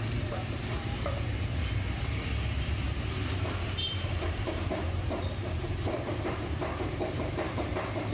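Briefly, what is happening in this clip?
A steady low mechanical rumble.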